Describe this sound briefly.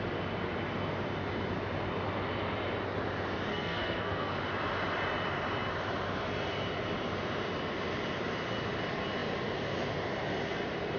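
Rolls-Royce Trent 700 turbofans of an Airbus A330-300 running at taxi power as the airliner rolls along the taxiway. A steady jet noise with a faint high-pitched whine.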